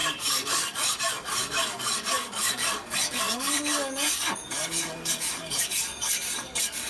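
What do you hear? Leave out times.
Steel hand tool filing and scraping along a steel boti blade in rapid, repeated strokes, rasping off rust and dressing the edge.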